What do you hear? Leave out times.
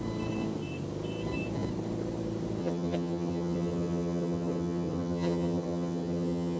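Motorcycle engine running steadily under way, with wind rumble.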